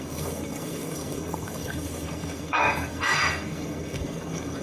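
Two short clatters of kitchenware, about half a second apart near the middle, over the faint steady simmer of a pot of beef kurma.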